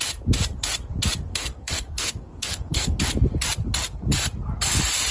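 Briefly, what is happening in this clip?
Aerosol can of brake cleaner spraying onto a manual-transmission shift lever to strip off old blackened transmission fluid.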